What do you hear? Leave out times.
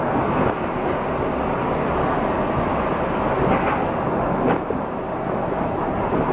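Steady roar of wind and heavy seas breaking around a ship, with a low rumble under it and a few brief knocks.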